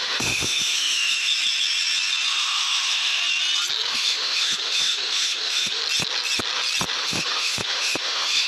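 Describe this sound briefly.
Angle grinder's abrasive disc grinding a steel knife blade, throwing sparks.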